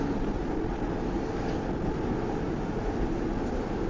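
A steady low background rumble, with louder scraping strokes about half a second in and again at two seconds as a marker draws vertical lines on a whiteboard.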